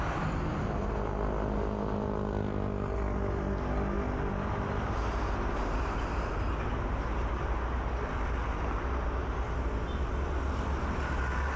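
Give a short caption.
Steady road traffic and engine noise heard from a moving motorcycle, with a low rumble and wind rush on the microphone.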